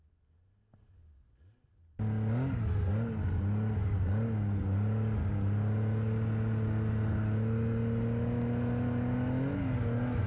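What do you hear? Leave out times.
Snowmobile engine running along the trail, its pitch rising and dipping with the throttle.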